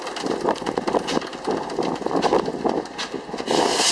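Small steam engine, a steam-shovel swing engine on the Pence Bull Pup, running with a rapid, even beat. A loud burst of hiss comes near the end.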